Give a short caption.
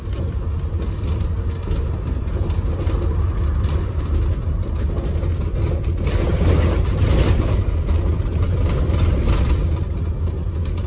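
Double-decker bus on the move, heard from the top deck: a steady low rumble of engine and road noise, growing briefly louder and rougher a few times.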